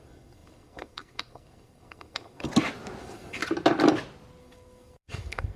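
Light clicks and clatter of small tools and metal parts being handled on a workbench: a few sharp ticks about a second in, then a busier stretch of handling between about three and four seconds.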